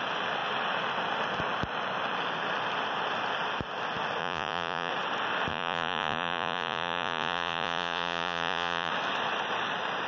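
Handheld gas torch burning with a steady hiss, its flame held against a cement disc.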